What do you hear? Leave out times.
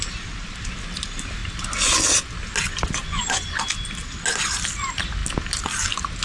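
Someone eating a meal: chewing and crunching with many scattered small clicks, and a few short, louder rustles.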